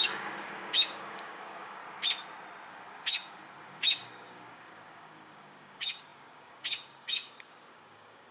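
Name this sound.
robin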